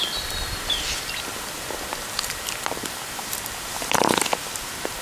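Cooked white beans tipped from a plastic tub into a pot of hot soup, landing with a short wet splash about four seconds in, after a few light clicks of the tub.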